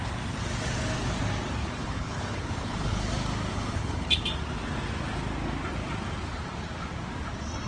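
Steady rumble of passing road traffic, with one brief sharp click about four seconds in.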